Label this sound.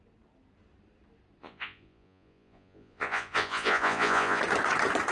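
applause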